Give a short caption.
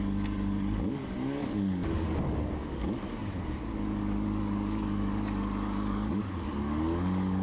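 Sports motorcycle engine heard through a helmet camera.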